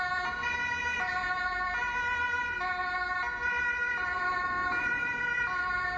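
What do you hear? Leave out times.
Low rumble of fire brigade vehicles pulling away.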